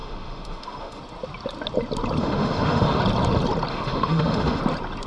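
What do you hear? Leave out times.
Scuba diver's breathing picked up by an underwater camera.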